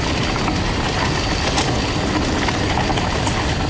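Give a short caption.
Steady wind rushing over a GoPro's microphone and knobby tyres rumbling on a dirt forest trail as a mountain bike rides fast downhill, with a few faint clicks and rattles from the bike.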